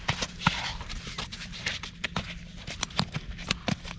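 Irregular sharp slaps and thumps of a landed silver arowana flopping on wet sand, over a faint steady low hum.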